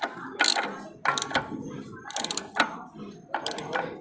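Socket ratchet wrench clicking as it turns a nut on a motorcycle's rear wheel assembly, in a series of short bursts, one for each back-stroke of the handle.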